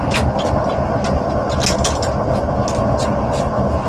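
Steady rumbling background noise with a scatter of sharp metal clicks and ticks, the loudest about two seconds in, as a red-hot iron bar is twisted in a bench vise with a wrench.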